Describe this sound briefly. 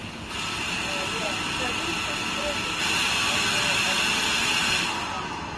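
Hamilton T1 ventilator blowing gas through its breathing circuit and flow sensor during the flow sensor calibration manoeuvre.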